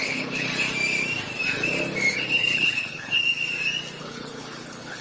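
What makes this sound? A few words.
vehicle engine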